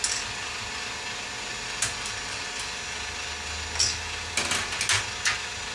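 Rotating K'nex ball machine: scattered sharp plastic clicks as balls roll and drop along its track, most of them in a quick cluster about four and a half seconds in, over a steady hiss.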